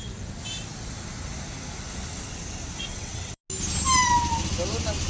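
Road traffic: a steady low rumble of engines with a few faint, short high chirps. After a brief dropout about three seconds in, the rumble comes back louder, and a short high-pitched cry falls in pitch.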